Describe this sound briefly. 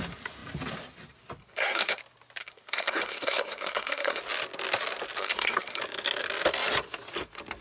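Stiff clear plastic blister packaging being handled and flexed, crinkling and clicking irregularly.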